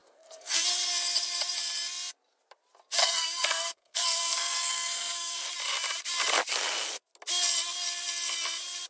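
Bosch jigsaw cutting a curved hole through 2x4 boards, its motor running at a steady pitch with the blade rasping through the wood. It runs in four or five separate stretches of one to two seconds each, with brief silences between them.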